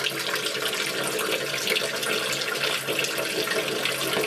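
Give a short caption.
Bathtub tap running, its water stream splashing steadily into the tub.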